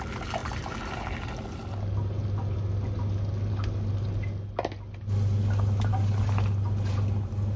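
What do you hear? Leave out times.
Water bubbling in a pot on an induction hob as spinach is pushed down into it, over a steady low hum.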